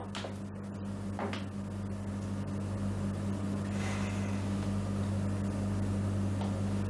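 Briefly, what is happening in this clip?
A low, steady hum that slowly grows louder, with a scattered handful of sharp knocks and clicks in the first two-thirds.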